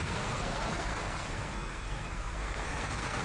Platanias, Crete, sea at the marina
mics pointing to the sea
Platanias, Greece, 26 April 2019